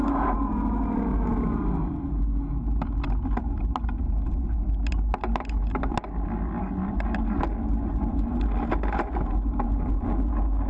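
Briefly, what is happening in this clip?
Motor vehicle engine running at road speed.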